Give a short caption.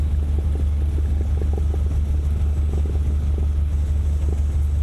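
Cessna 172's piston engine and propeller running steadily while taxiing, heard from inside the cockpit as a deep, even drone.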